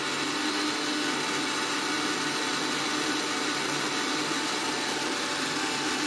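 Prestige electric mixer grinder running at full speed, its steel jar grinding chopped ginger with salt and no water: a loud, steady whirring. The sound dulls slightly near the end.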